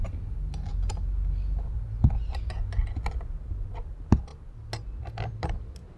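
Small irregular metallic clicks and taps of an Allen key and an open-end wrench working loose the pivot bolt and nut of a car accelerator pedal, with two sharper knocks in the middle.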